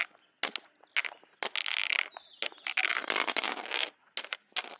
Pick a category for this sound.
Sound effects > Human sounds and actions